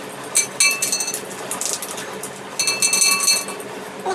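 A small plastic spice sachet crinkling as it is handled, in two short spells of crackling, with a light click or two.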